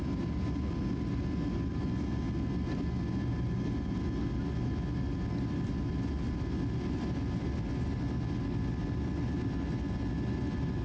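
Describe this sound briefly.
Inside the cabin of a Boeing 737-800 at takeoff thrust.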